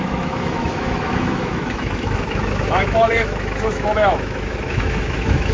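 Mitsubishi forklift's engine running steadily as the truck drives across the yard, with a short spoken line over it about halfway through.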